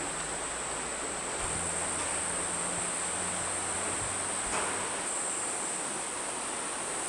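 Rainforest ambience: a steady high-pitched insect drone over an even hiss, with a faint low hum underneath.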